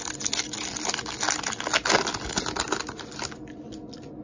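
Foil wrapper of a hockey card pack crinkling and crackling as it is torn open by hand. The dense crackle lasts about three and a half seconds, then stops.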